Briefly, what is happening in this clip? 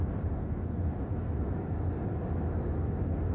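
Bombardier R142 subway car running between stations, heard from inside the car: a steady, continuous low rumble of wheels and traction motors.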